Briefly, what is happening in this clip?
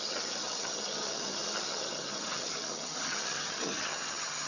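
Steam hissing from the 1925 Commonwealth Railways NM class steam locomotive NM25, growing steadily louder.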